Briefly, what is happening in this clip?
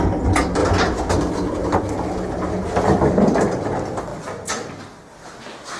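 Passenger elevator with a 4AH-180 hoist motor arriving at a floor.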